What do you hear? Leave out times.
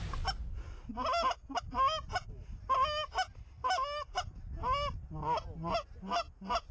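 Goose honking.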